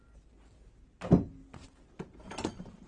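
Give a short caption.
Hand tools and small items being taken out of a soft tool bag and set down on a workbench: four separate clunks and rattles.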